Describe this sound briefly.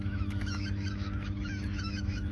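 A large flock of greater white-fronted geese calling, a dense, continuous chorus of overlapping high honks and yelps. A steady low hum lies beneath it.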